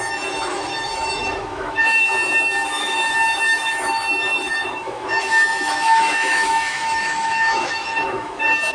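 CNC milling spindle of a 5-axis machining center cutting an aluminum plate at high speed: a steady high-pitched whine over a hiss of cutting. The hiss drops away briefly three times, about one and a half and four and a half seconds in and again near the end, while the whine carries on.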